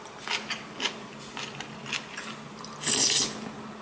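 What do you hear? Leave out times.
Close eating sounds of a person having kongguksu, Korean cold soy-milk noodle soup, and gimbap: chewing.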